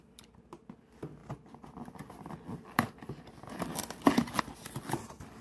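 Cardboard and plastic packaging being handled and opened by hand: scattered clicks, rustling and scraping, busiest and loudest around four seconds in.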